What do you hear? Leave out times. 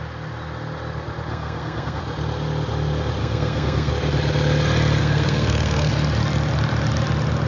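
A classic BSA Golden Flash 646cc parallel-twin motorcycle riding past with a steady engine note.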